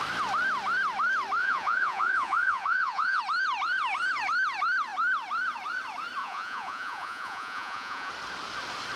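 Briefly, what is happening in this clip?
Emergency vehicle siren.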